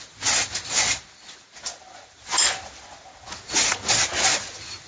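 Aerosol spray can of enamel paint giving short hisses: two quick bursts, a sharp click near the middle, then three more quick bursts.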